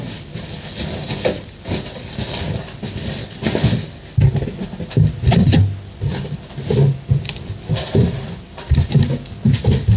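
Irregular low thumps and a few sharp knocks from a computer monitor and its packing being handled close to the microphone, quiet at first and busier from about halfway.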